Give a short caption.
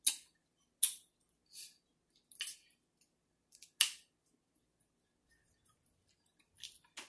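Boiled crab leg shells being cracked and snapped apart by hand: a string of sharp, separate cracks and clicks.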